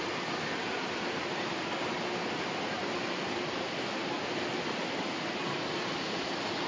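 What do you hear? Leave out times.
Steady rush of water pouring down water slide flumes into the runout, unbroken throughout.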